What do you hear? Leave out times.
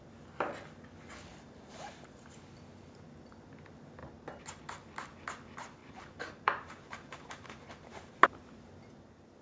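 Chef's knife chopping food on a wooden cutting board.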